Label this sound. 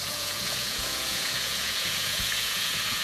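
frying food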